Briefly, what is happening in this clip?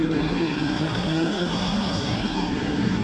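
IAME X30 125cc two-stroke kart engine under throttle.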